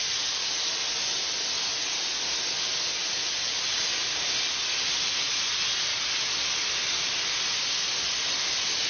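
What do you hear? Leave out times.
Glassblowing lathe burner flame hissing steadily as it heats the glass joint of a fritted pressure funnel.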